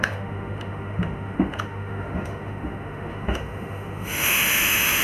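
Apple slice being eaten, with a few faint clicks of chewing. About four seconds in, a loud steady hiss starts suddenly and keeps going.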